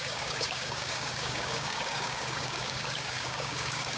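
Shallow creek water running over stones, a steady, even flow.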